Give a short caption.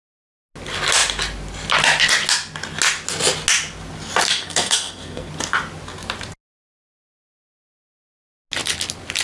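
Rigid plastic bottle crackling and snapping in sharp, irregular cracks as it is handled and cut into a ring.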